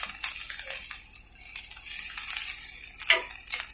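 Metal spatula stirring and turning small prawns in a black metal pan, with faint, irregular scrapes and clinks against the pan.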